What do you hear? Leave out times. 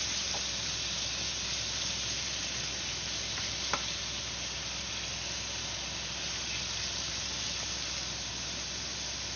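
Sliced raw meat hitting hot oil and garlic in a nonstick frying pan.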